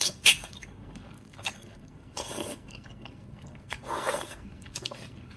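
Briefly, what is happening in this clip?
Close-up eating sounds of jjajangmyeon black bean noodles: repeated wet slurps as strands are sucked in from chopsticks, with chewing between them.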